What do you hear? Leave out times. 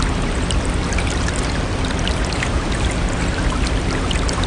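A rocky stream rushing steadily over stones in small rapids, with faint scattered ticks of splashing water.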